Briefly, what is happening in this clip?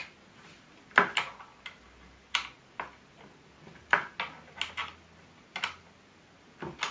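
Irregular light clicks and ticks of a hand tool turning the stock screw at the butt of a Sauer 303 rifle, fastening the stock onto the action.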